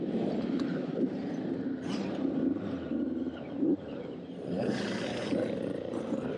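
Youth dirt bike engine revving and rising and falling in pitch as the bike is ridden round a dirt track, heard close from its own handlebars, with other bikes' engines mixed in.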